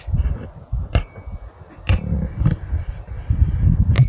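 A border collie stepping along a deck-board walkway: soft low thumps of its paws with four sharp clicks, two of them leaving a short ring.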